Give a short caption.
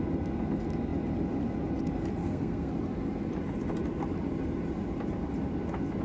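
Inside the cabin of a Boeing 737-800 taxiing on the ground: a steady loud rumble from the airframe and wheels rolling over the taxiway, with the CFM56 engines at low power giving a steady whine.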